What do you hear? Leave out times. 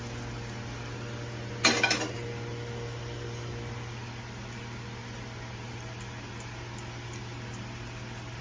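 Cookware being handled as cooked food is tipped from a non-stick kadai into a steel bowl.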